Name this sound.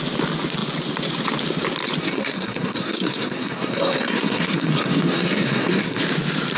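handling noise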